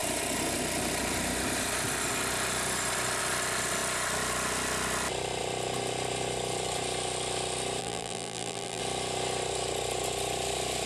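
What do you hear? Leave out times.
A ride-on garden tractor's small engine runs steadily while the tractor pushes snow with a front blade.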